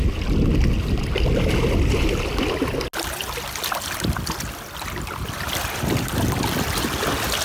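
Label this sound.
water splashing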